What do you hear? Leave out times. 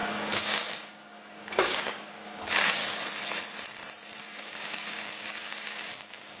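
Stick welding with an Esab 215ic inverter welder and 3/32 in electrodes: a steady crackling, hissing arc.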